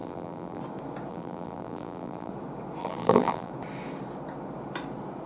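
A person slurping a spoonful of soup: one loud, short slurp about three seconds in, with a few faint spoon clicks over a steady background hiss.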